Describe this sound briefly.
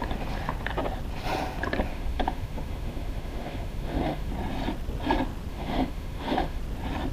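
Plastic Play-Doh Diggin' Rigs Cutter toy being handled and rolled across a table.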